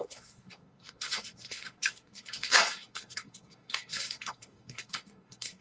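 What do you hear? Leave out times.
Irregular light clicks and rustles of hands handling small things at a desk.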